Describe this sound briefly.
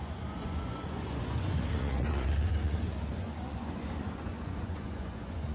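City street traffic: a car drives past close by.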